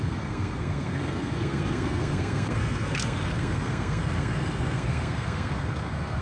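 Steady rumble of street traffic, with two short clicks around three seconds in, the second one sharp, as a car's rear door is unlatched and swung open.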